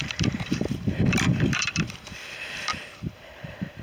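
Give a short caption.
Walking footsteps and hand-held camera handling noise.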